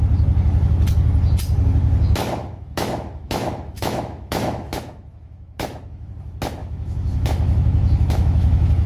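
A Darra-made 30 bore (7.62×25mm Tokarev) pistol being test-fired: a string of sharp single shots, irregularly spaced and coming about two a second at their quickest in the middle. A steady low hum runs underneath and dips during the fastest firing.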